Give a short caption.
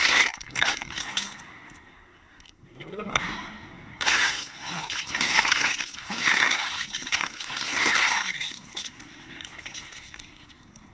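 Water rushing and splashing around a camera towed underwater behind a trolling boat, in irregular loud surges with quieter stretches between them.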